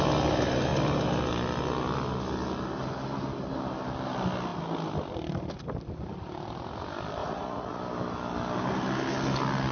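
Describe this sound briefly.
ATV (quad bike) engine revving and running under load, its pitch rising and falling.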